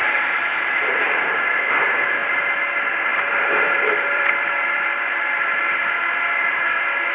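MF67 Paris Métro train at the platform, giving a steady whine of several held tones over a hiss. The pitch does not rise or fall.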